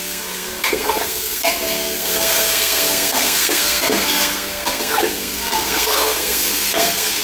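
Raw chicken pieces being stirred into hot oil and fried onions in a metal pot: a steady sizzle, broken by irregular scraping knocks of the spatula against the pot.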